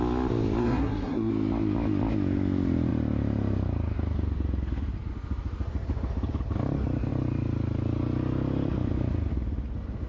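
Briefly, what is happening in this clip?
Dirt bike engine running.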